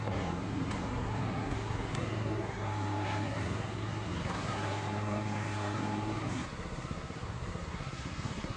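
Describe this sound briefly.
Concrete mixer truck's diesel engine running steadily at raised revs.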